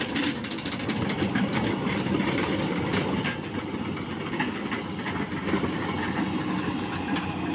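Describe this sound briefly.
Tata Hitachi EX210LC crawler excavator travelling on its steel tracks: the diesel engine runs loud and steady under a continuous clanking and squeaking of the track links.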